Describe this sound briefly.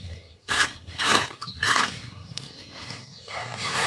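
Black plastic polybag crinkling and soil crumbling and scraping as hands pack earth around a coconut seedling. The rustles come unevenly.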